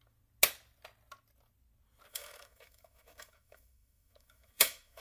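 Hard plastic clicks and snaps from a Bruder toy excavator's arm and fittings being worked by hand: two loud sharp clicks, one about half a second in and one near the end, with lighter ticks and a short rustling scrape in the middle.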